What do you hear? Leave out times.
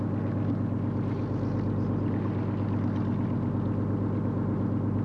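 Boat engine running steadily: a constant low drone made of several steady tones.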